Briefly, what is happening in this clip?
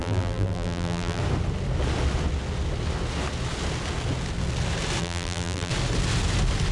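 Heavy tropical-storm rain and gusting wind lashing a moving car, heard from inside the cabin, over a deep rumble of road and engine noise.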